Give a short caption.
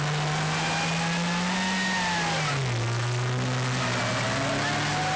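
Daimler Ferret scout car's Rolls-Royce B60 straight-six petrol engine driving and revving.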